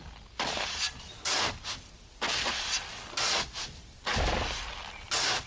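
A shovel scoops and tosses granular fertilizer in a trailer. There are four loud scraping swishes of the granules about two seconds apart, with softer rustles between them and a dull thump shortly before the last swish.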